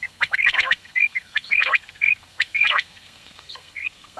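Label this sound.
quail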